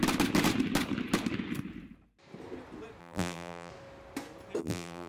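A line of shotguns firing rapidly, shots overlapping at about four or five a second, stopping abruptly a little past one and a half seconds in. Then a few sharp single knocks over a quieter background.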